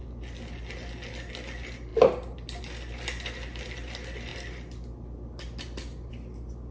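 Wooden pepper mill grinding black peppercorns with a gritty, ratcheting crunch for several seconds, then a few single clicks as the grinding stops. A single loud thump comes about one and a half seconds in.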